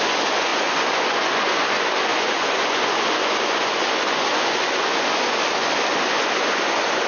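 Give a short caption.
The river Ognon pouring over a weir at a lock: a steady, loud rush of churning white water.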